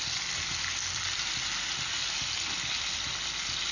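Masala-coated rohu fish steaks sizzling steadily in hot oil in a frying pan as they are turned over with a metal spatula.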